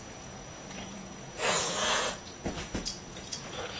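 English Bull Terrier puppy giving one short noisy snort about one and a half seconds in, followed by a few faint clicks.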